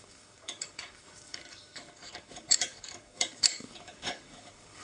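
Light metallic clicks and clinks of a small wrench working a brake-line fitting, joining a rubber brake hose to a steel brake tube: about ten short, scattered taps, the loudest a little past halfway.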